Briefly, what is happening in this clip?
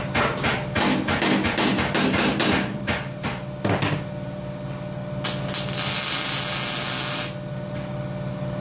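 MIG welder laying tack welds in short runs of rapid crackling and spitting. Three hissing blasts of compressed air from a hand-held blow gun come between the runs, and a steady hum sits underneath throughout.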